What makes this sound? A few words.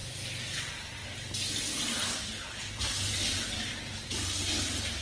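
water tap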